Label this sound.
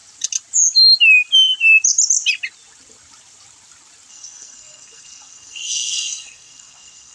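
flycatcher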